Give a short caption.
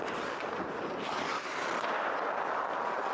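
Ice hockey skates scraping and carving on the ice in a steady rush, with scattered sharp clicks of sticks striking the puck and the ice.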